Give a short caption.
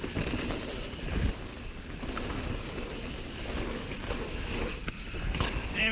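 Mountain bike riding fast down a rough dirt trail: tyres on dirt and roots and the bike rattling over bumps, with wind on the camera microphone.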